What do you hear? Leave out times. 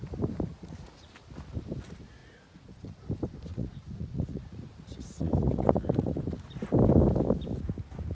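Footsteps on dirt and grass with handheld camera handling noise, a run of irregular low thuds.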